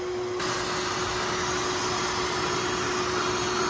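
Vacuum running steadily, drawing air through a hose into a clear jug trap to suck in live yellow jackets. The sound shifts slightly about half a second in and then holds steady.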